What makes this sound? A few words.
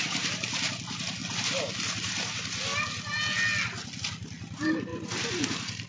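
ambience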